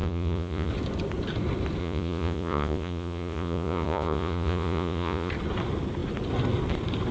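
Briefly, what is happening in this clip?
Wind rumbling on the microphone while a wet fishing net is hauled into a wooden boat.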